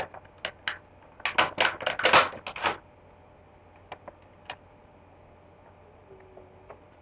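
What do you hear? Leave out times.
Clear plastic clamshell toy packaging being handled and opened: irregular sharp clicks and crackles.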